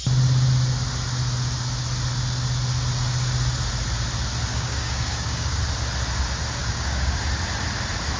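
Steady traffic noise from a nearby busy road: an even hiss with a low hum that eases off about three and a half seconds in.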